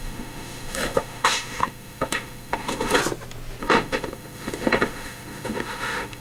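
Cardboard boxes of graded trading-card slabs being slid and handled on a tabletop: soft scraping and rustling with scattered light clicks and a sharp knock about three and a half seconds in.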